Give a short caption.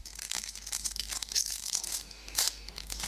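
A crab stick's thin wrapper film crinkling and crackling as it is peeled off by hand.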